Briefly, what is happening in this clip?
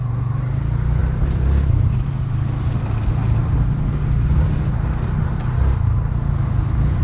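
Steady low rumble of a moving motor vehicle.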